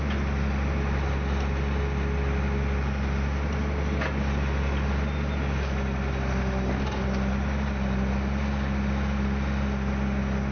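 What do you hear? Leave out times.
Hydraulic excavator's diesel engine running steadily under load, with a higher hydraulic whine that wavers slightly in pitch as the boom and bucket dig mud out of a ditch, heard from the operator's cab.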